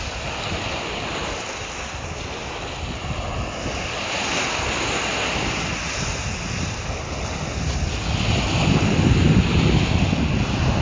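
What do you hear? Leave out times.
Small sea waves breaking and washing up a sandy beach, heard as steady surf.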